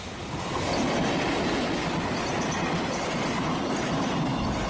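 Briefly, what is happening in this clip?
A freight train of empty oil tank wagons, hauled by an EF65 electric locomotive, passing close by, its wheels clattering over the rail joints.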